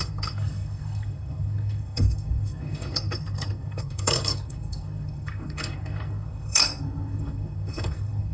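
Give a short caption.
Small pieces of orchid bark and expanded-clay pellets clicking and rattling as they are worked down into a pot around an orchid's roots. The clinks are scattered and light.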